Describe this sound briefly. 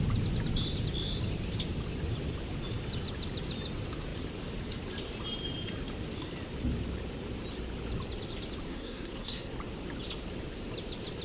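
Birds chirping and trilling over a steady low rumble of rain and distant thunder.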